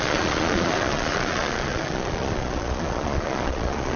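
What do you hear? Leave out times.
Small waves breaking and washing up onto a sandy beach, surging and easing, with wind buffeting the microphone.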